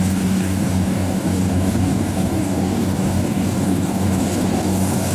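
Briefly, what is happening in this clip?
Diesel engine of a Kubota DC70 rice combine harvester running steadily under load as the machine works through sticky, soft paddy mud.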